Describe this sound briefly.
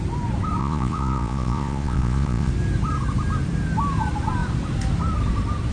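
Zebra dove (perkutut) cooing: a run of short trilled coo phrases repeated again and again, over a steady low background rumble.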